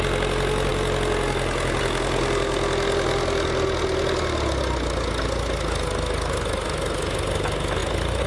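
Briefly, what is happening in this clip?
Vintage Ferguson tractor engines running steadily, first a Massey Ferguson 35 working under load while pulling a plough.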